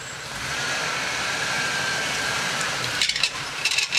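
Jeep Wrangler YJ crawling over rocks at low speed, its engine working under load, with a steady scraping as the leaf springs drag on rock. A few sharp knocks near the end.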